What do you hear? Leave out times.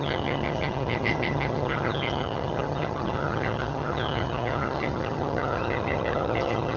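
Great blue heron nestlings' begging calls: rapid trains of clacking notes, repeated over and over.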